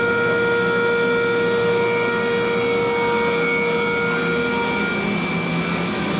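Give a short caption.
Fadal CNC vertical machining center milling a part under flood coolant: a steady whine of several high tones from the spindle and cutter.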